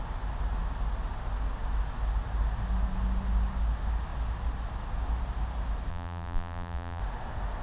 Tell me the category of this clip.
Soundscapes > Nature